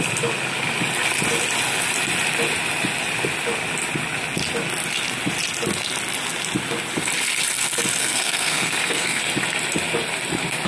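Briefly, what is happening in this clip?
Onion-and-besan pakoras deep-frying in hot oil in a kadhai.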